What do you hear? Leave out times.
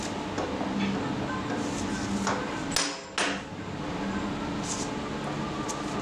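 A few sharp metallic knocks and clinks as a loosened aluminium motorcycle swingarm in a bolted welding jig is struck and worked on a steel welding table, to knock it straight after it rocked on the flat table.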